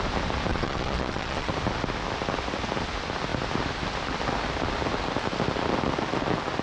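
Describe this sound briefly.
Heavy rain falling steadily, a dense, even hiss of rain on surfaces.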